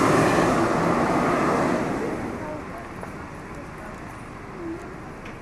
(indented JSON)
{
  "title": "Oxford, Oxfordshire, Reino Unido - Soundwalk towards Bonn Square",
  "date": "2014-08-04 14:21:00",
  "latitude": "51.75",
  "longitude": "-1.26",
  "altitude": "73",
  "timezone": "Europe/London"
}